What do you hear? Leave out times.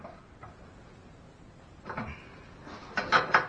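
Irregular clicks and knocks of metal parts and fasteners being handled while a wheel is bolted onto a new portable generator's frame.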